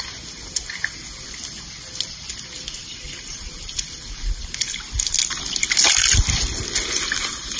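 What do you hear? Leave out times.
Bare feet squelching and splashing through shallow muddy water and wet grass.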